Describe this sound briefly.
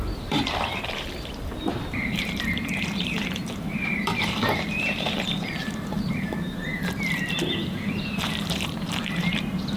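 Small birds chirping in short repeated phrases in the background, with a few sharp knocks.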